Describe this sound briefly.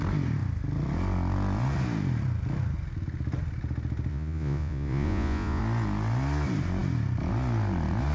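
Suzuki RM-Z450's 450 cc single-cylinder four-stroke engine with an Akrapovic exhaust, revved hard during a burnout.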